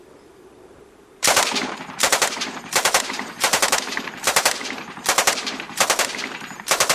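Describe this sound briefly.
Stoner 86 (ARES LMG-1) 5.56 mm belt-fed light machine gun firing from its bipod.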